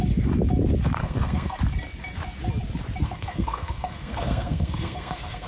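A flock of sheep, with faint short calls from the animals over a low rumbling noise.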